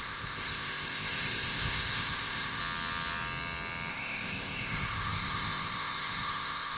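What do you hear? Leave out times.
Electric hair clipper switching on and running with a steady buzz as it trims the short hair at the side of the head.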